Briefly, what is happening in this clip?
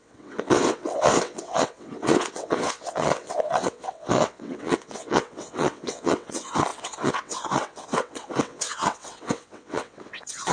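Close-up crunching of a mouthful of packed, snow-like ice being chewed.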